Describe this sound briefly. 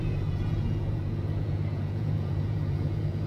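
A steady low machinery hum that holds the same pitch throughout.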